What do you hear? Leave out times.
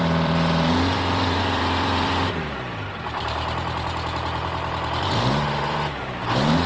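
Dynahoe 200-4 backhoe-loader's Detroit Diesel 4-71 two-stroke diesel running steadily under load while its front bucket pushes dirt.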